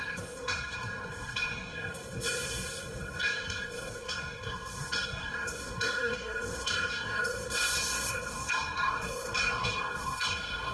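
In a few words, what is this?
steam locomotive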